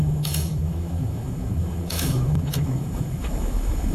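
Four sharp computer clicks spread over a few seconds, over a low steady hum.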